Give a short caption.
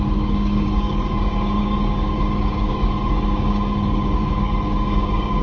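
Mosquito XET helicopter's small turbine engine running at a steady speed: a constant whine over a low rumble.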